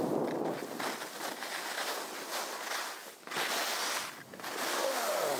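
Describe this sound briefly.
Wind rushing over the microphone of a camera carried by a downhill skier, mixed with skis scraping over packed snow, swelling and easing with each turn.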